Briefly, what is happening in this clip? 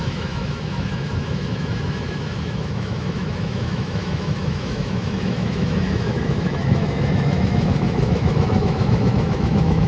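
Bell UH-1D Huey helicopter spooling up on its turbine engine.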